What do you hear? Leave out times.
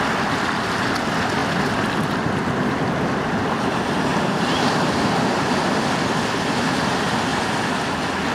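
Ocean surf breaking and washing up a shallow beach.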